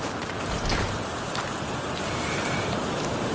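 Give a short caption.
Storm wind blowing steadily, sound-designed as an Arctic gale.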